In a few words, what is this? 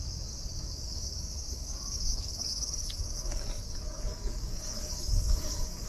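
cicada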